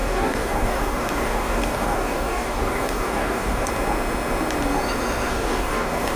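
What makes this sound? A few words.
remote control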